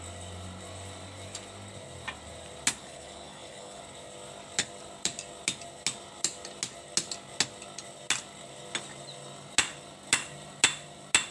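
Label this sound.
hammer on anvil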